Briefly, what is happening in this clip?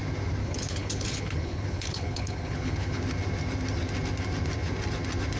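Steady low mechanical hum.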